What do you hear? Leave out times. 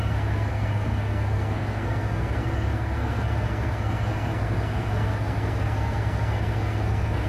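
Diesel engines of heavy mining machinery (haul trucks, excavator, bulldozer) running together as a steady low drone.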